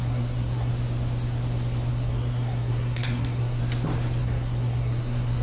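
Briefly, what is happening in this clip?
Steady low electric hum.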